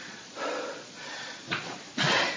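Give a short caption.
A person doing squat thrusts on a hardwood floor.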